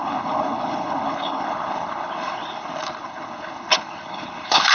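NTK Buster .22 pneumatic air pistol firing once near the end: a sharp crack, then a second sharp crack a fraction of a second later as the pellet hits the paper target.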